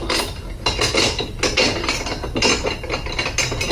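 Ratchet wrench clicking in quick, irregular runs as a bolt is run in to fasten a Minn Kota Talon jack plate adapter bracket.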